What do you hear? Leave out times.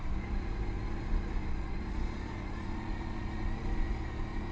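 ATV engine running steadily under way on a trail ride.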